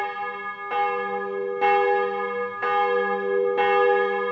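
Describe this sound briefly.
Bronze church bells, cast by Ruetschi in 1927, swinging and ringing.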